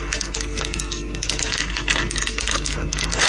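Small clear plastic packets of acrylic diamond painting drills crinkling as they are picked up and sorted by hand. Scattered light crackles at first, then a denser, louder bout of crinkling near the end.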